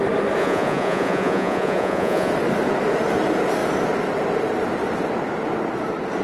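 R46 subway train pulling out of an underground station, its cars rolling past with steady running noise of wheels and motors, with a couple of brief high squeaks partway through. The noise starts to fade over the last couple of seconds as the rear car goes by.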